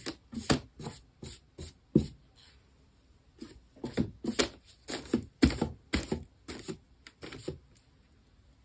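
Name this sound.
paint strokes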